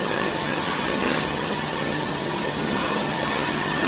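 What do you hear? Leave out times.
Hoover Senior 652A dirty-fan upright vacuum cleaner running steadily on a thick rug, a constant motor hum with a high whine, picking up fluff and rice.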